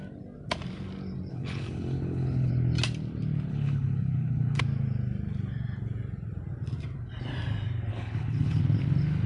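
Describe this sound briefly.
A hoe chopping into damp soil.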